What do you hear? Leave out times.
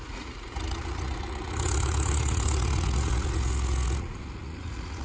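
Diesel engine of a Mahindra Yuvo 475 DI tractor running loud and steady under load as it tries to pull out of deep mud.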